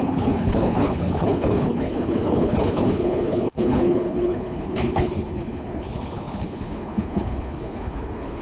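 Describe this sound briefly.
JR Central 383 series Limited Express electric train pulling out and gathering speed. Its motors give a slowly rising whine over a steady run of wheel clicks on the rail joints.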